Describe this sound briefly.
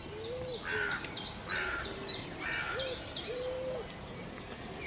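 Woodland birdsong.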